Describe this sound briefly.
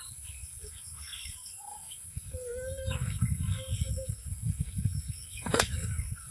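Small birds chirping and calling on and off, over a low gusty rumble on the microphone.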